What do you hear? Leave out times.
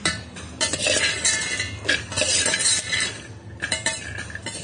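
Steel spoon stirring dry-roasting peanuts in a stainless-steel electric kettle: a rattle of nuts scraped around the pot with clinks of the spoon against the metal wall.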